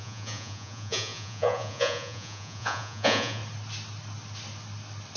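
Kitchen clatter: a handful of sharp knocks and short ringing clinks, like dishes or utensils being handled, bunched between about a half and three and a half seconds in, over a steady low hum.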